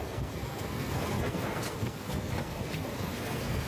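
Heavy rain pouring down in strong gusting wind, with the wind buffeting the microphone as a steady loud rushing.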